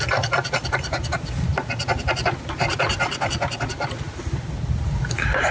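A paper lottery scratch ticket being scratched in quick short strokes, several a second. The strokes thin out in the middle and pick up again near the end.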